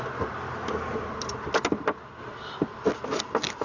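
Low steady rumble inside a car, then from about halfway a quick run of sharp clicks and knocks close to the microphone, from the phone being handled.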